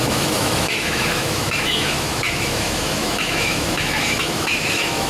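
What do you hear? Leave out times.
Cooked wood ear mushroom stew poured from a metal wok into an aluminium tray.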